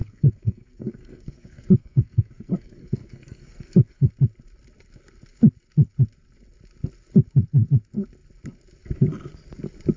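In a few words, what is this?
water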